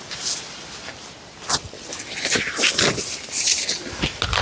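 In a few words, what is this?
leaves rustling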